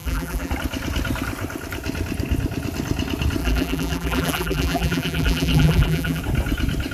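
A small engine running steadily at idle, with an even, rapid pulse.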